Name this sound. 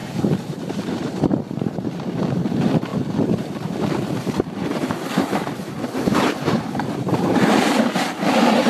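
snowboard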